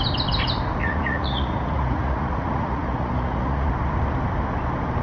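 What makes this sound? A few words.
bird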